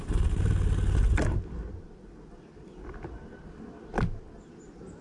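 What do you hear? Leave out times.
A bird lands in a feeder made from a plastic bottle: a quick run of sharp knocks on the plastic.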